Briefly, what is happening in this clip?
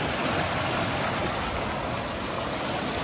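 Pond water draining through a freshly dug earth ditch, a fast, steady rush of muddy water.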